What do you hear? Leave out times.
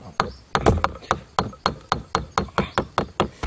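A small hammer tapping an upright bamboo stick down into a cardboard base.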